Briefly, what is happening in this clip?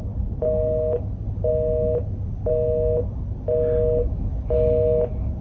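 Telephone busy signal.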